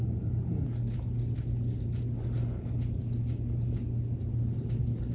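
A steady low room hum, with faint, scattered soft rustles and ticks of hands massaging a bare back from about half a second in.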